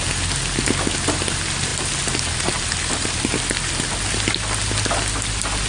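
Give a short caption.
Steady rain falling, with many separate drops heard as small clicks over an even hiss.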